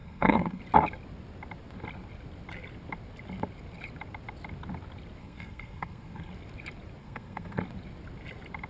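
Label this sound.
kayak paddle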